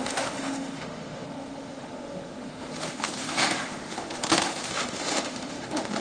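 Excavator engine running while its bucket and thumb crush building debris during demolition. Several loud crunching crashes come from about two and a half seconds in.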